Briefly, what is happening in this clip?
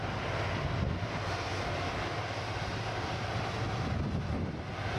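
Jet engines of an Airbus A330-200 (Rolls-Royce Trent 700 turbofans) running at taxi power as the airliner taxis past, a steady jet rumble with a whine on top.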